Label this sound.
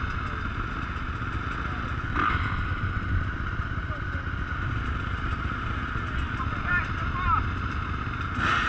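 motorcycle engine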